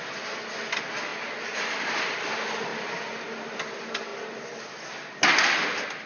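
Battery-change trolley being worked up against a forklift's battery compartment: a steady mechanical hum with a few light knocks, then one loud metal clank a little past halfway that rings out for about a second.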